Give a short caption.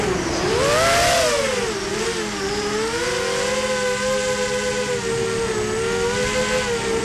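FPV quadcopter's electric motors and propellers whining.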